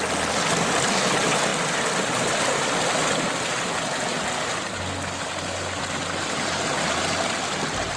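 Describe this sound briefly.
Small rocky mountain creek flowing, a steady rush and babble of water.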